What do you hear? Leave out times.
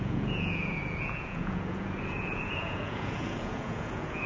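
City street traffic heard from a moving e-bike: motorcycles and motor tricycles running and passing close by over constant road noise.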